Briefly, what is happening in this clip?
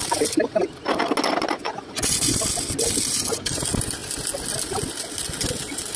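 Electric arc welding on a steel truck chassis frame.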